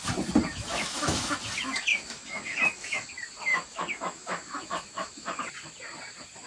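Chickens clucking in a faint run of short, repeated calls, some of them high and rising.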